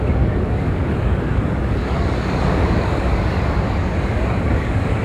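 Small surf waves washing onto a sandy beach, with wind buffeting the microphone; the wash swells a little a couple of seconds in.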